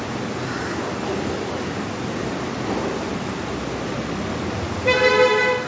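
Steady low rumble of road traffic, with a vehicle horn sounding once for about a second near the end.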